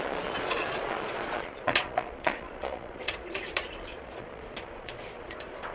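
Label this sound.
gas burner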